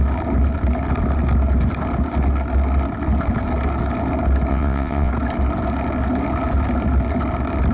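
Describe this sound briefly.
A mountain bike ridden along a grassy trail through tall prairie grass: tyres rolling through grass, with wind rumbling on the action camera's microphone.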